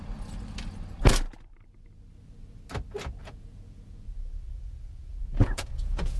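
Pickup truck's driver door slammed shut about a second in, the loudest sound, after which the low outside rumble is muffled; near the end the door is opened again with a second knock and the rumble comes back.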